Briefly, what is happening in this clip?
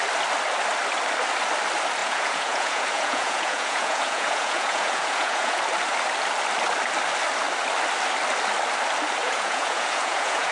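Steady rushing of a stream, an even wash of running water that neither starts nor stops.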